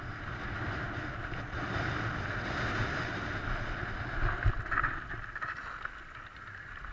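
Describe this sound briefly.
Mountain bike riding fast down a rough trail of loose slate: tyres rumbling and crunching over stones and the bike rattling, with wind rushing over the microphone.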